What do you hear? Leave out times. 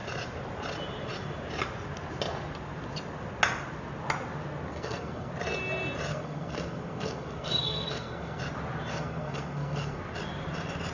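Scissors cutting through coat fabric along a curve.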